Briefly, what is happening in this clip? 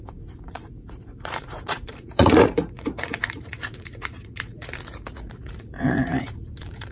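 Foil Pokémon booster pack crinkling and tearing as it is pulled open by hand, in scattered short bursts.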